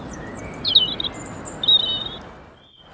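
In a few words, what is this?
birdsong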